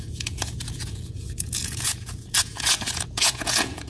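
Foil wrapper of a 1991 Upper Deck baseball card pack being torn open by hand: quiet handling at first, then several sharp crinkling, tearing bursts in the second half.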